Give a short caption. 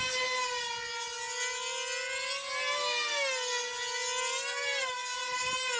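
Two F2D control-line combat models with high-revving two-stroke model engines flying in circles. They make a loud, high-pitched scream whose pitch wavers up and down as the planes swing round the circle.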